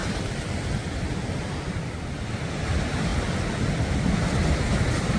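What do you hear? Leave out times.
Heavy swell waves breaking and crashing over sea rocks, a continuous wash of surf.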